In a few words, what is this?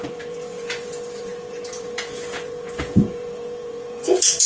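hum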